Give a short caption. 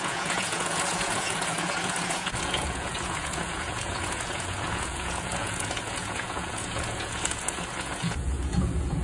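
Slices of leftover idli sizzling as they deep-fry in hot oil in a stainless steel pan.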